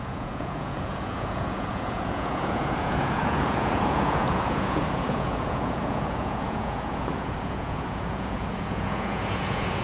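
A vehicle passing on a wet road: tyre hiss swells over about three seconds, peaks, then slowly fades, over a steady hiss.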